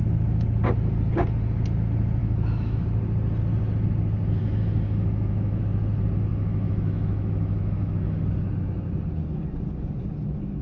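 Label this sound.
truck engine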